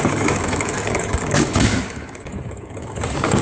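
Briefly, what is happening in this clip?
Scale-model Briggs double side-shaft gas engine running on propane through a makeshift pipe-tube mixer.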